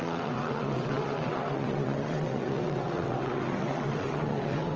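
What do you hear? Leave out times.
Semi-late model dirt track race cars' V8 engines running hard and loud, the engine pitch rising and falling again and again as they lap the oval.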